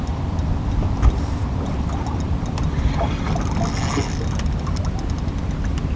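Wind buffeting the microphone and choppy lake water lapping against a boat's hull, with faint scattered ticks and a dull knock about a second in.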